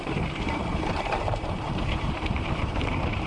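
Gios FRX mountain bike descending a gravel dirt track at speed: wind rushing over the microphone and tyres rolling over loose stones, with frequent small knocks and rattles from the bike over the bumps.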